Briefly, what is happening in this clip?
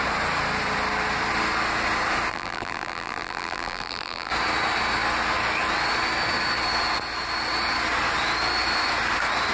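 R160 subway train running through a station without stopping.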